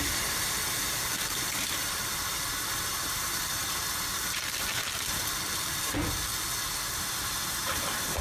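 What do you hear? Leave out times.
Water boiling in a saucepan on the stove, a steady bubbling hiss, with scattered sharp clicks and knocks.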